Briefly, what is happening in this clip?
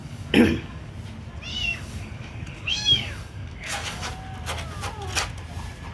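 Kittens meowing, a string of short, high, rising-and-falling mews.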